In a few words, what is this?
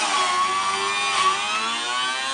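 juicer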